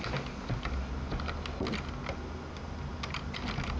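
Computer keyboard keys being pressed in irregular quick clusters of clicks, over a steady low hum.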